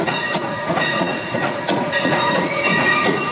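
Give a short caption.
Steam locomotive working past.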